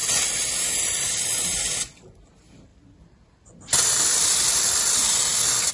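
Aerosol spray paint can hissing in two steady bursts, each about two seconds long, with a short pause between them, as red paint is sprayed onto clear plastic.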